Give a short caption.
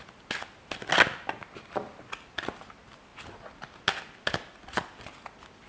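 A deck of cards being overhand-shuffled by hand.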